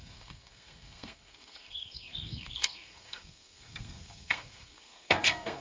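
Metal folding step ladder clattering and clanking as it is lifted, moved and set down, loudest in a burst of knocks over the last second and a half. A bird chirps a few times about two seconds in.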